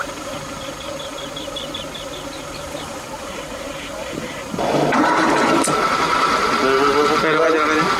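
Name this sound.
jeep engine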